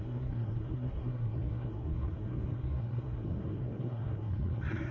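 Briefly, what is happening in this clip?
A crow cawing.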